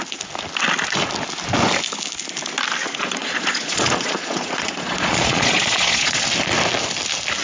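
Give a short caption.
A snack wrapper being handled and opened: irregular sharp crinkling and crackling of plastic packaging.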